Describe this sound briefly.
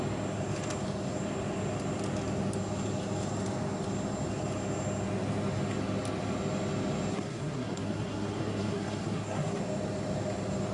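Steady cabin drone of a jet airliner climbing out after takeoff, its engines running with a constant low hum and rushing air noise.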